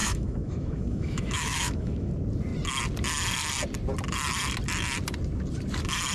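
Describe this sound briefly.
Conventional fishing reel cranked in repeated short bursts, a whirring each time the line is reeled in against a fish on the bent rod, over a steady low rumble.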